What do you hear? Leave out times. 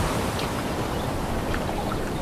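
Sea surf: a steady rush of waves, quieter for a while.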